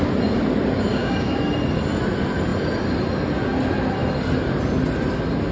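Boston Green Line light-rail train rolling past along an underground platform: a steady rumble of wheels on rail with a faint, thin wheel squeal over it.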